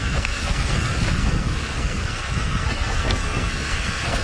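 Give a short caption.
Mountain bike rolling down a dirt trail: wind rushing over the microphone and steady tyre noise, with a few sharp knocks from the bike over bumps.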